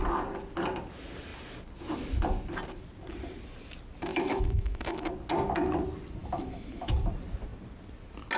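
Drill bit being changed in a small benchtop drill press chuck: the chuck key and jaws clicking and ratcheting, and the steel bit rattling against metal, with a sharp clack a little before the end.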